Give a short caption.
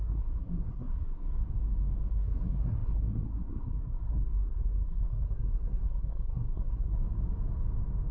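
Steady low rumble of a car driving on a paved road: engine and tyre noise, with a faint steady whine running through it.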